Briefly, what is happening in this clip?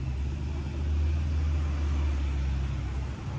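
Street traffic.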